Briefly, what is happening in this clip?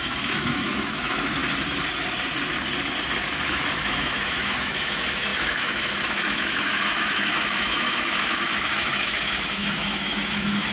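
Plarail battery-powered toy train running around its plastic track, its small electric motor and gears whirring steadily on the rails.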